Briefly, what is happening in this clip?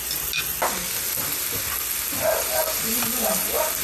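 Pork belly slices sizzling steadily on a perforated round grill plate.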